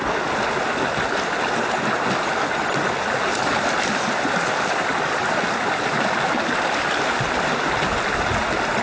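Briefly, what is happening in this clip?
Small creek rushing and splashing over rocks in a low cascade: a steady, even babble of moving water.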